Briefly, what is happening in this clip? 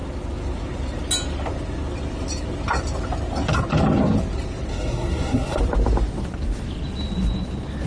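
Scattered knocks, bumps and scrapes of gear being handled as an ice chest is emptied, over a steady low rumble.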